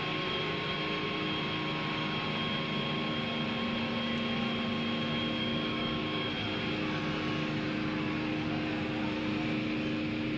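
Electric guitar amplifiers left droning with held feedback tones over the noise of a large cheering crowd. The two higher tones cut out about six and a half seconds in, while the lower ones keep sounding.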